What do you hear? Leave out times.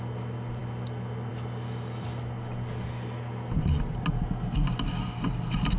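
Hard plastic Pelican 1400 case being handled: rustling and knocks against the case and its foam.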